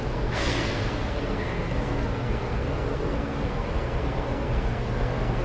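Steady low room hum with a brief hissing swish about half a second in.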